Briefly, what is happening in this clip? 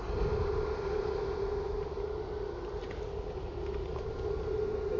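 A steady droning hum that holds one pitch throughout, over low rumbling noise.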